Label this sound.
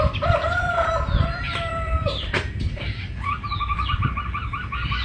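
rooster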